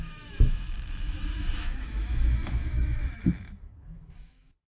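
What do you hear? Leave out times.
A descending pitched sweep.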